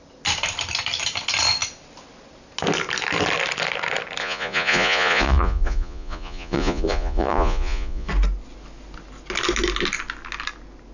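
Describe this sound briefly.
Dishes and cutlery clinking and scraping in several bursts, with single sharp clicks in between.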